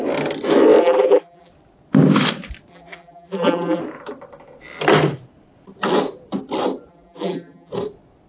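A Balmuda microwave oven being loaded: the door is opened, a plastic tub is set inside with a knock, and the door shuts with a thunk about five seconds in. Near the end, four short high beeps about half a second apart come as the dial is turned to set 500 W for three minutes.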